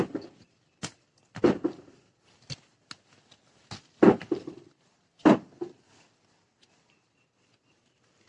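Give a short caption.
Leafy citrus branch rustling as oranges are plucked off by hand.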